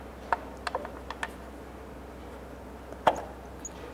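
Light clicks and taps of a cam cover being handled and seated by hand onto an engine's cylinder head, with one louder knock about three seconds in.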